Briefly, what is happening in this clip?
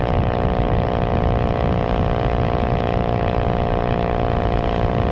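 Minibike's Honda GX160 single-cylinder four-stroke engine running hard at high revs under the rider, a steady engine note.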